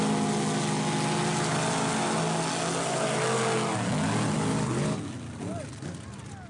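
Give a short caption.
Two off-road 4x4 trucks racing side by side through a mud bog pit, their engines revving hard and held at high rpm.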